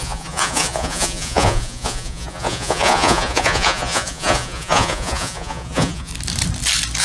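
A 2018 Panini Certified football-card box being opened by hand and its foil card pack handled and torn open: irregular crinkling and rustling of foil and cardboard with sharp crackles.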